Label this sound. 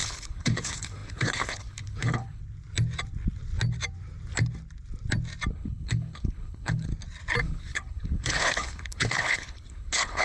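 pickaxe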